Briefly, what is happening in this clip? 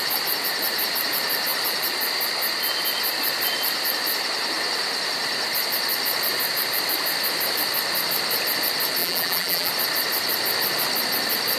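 Steady chorus of chirping insects, with a fast, even, high-pitched pulsing trill over a constant hiss.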